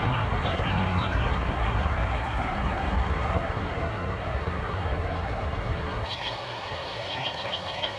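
Outdoor ambience: a steady rushing noise with a low rumble, and small birds chirping in short quick notes. About six seconds in, the rumble drops away and a quick run of chirps stands out.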